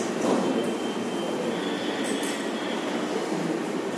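Steady background noise of a lecture room, with a soft knock about half a second in.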